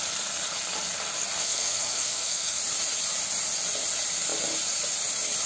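Curry leaves and balloon vine (mudakathan keerai) leaves sizzling steadily in hot oil in a clay pot, hissing as they give off steam, a little louder about one and a half seconds in.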